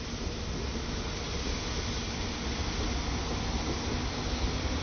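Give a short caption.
EU07 electric locomotive pulling a mixed freight train away at low speed: a steady rumble with a hum that rises slightly in pitch, growing louder as it draws closer.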